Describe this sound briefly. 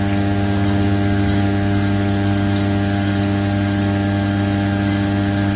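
Electric potter's wheel motor running at a steady speed, giving a steady low electrical hum with several overtones.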